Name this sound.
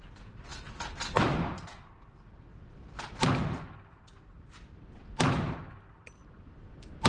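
gunshot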